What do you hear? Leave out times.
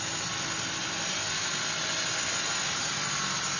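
Jointer-planer cutterhead planing a narrow strip of wood, a loud, steady, hissing cutting noise.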